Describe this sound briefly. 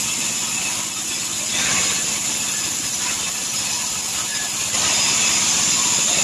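Vertical band sawmill blade ripping timber into boards.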